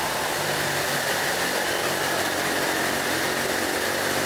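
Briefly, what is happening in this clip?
Loaded light diesel trucks running past on a hill road, under a steady rushing noise.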